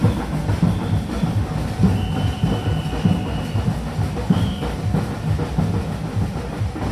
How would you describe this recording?
Summer Carnival in Fuzine. You can hear a bell ringers on this recording.